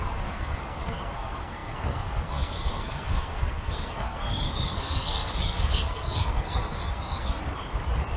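Small birds chirping and singing among the trees in short, repeated calls, most of them around the middle, over a faint low rumble.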